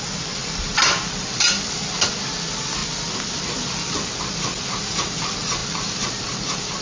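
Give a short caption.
Food sizzling on a flat iron teppanyaki griddle, a steady frying hiss, with many sharp clinks and scrapes of metal spatulas against the hot plate.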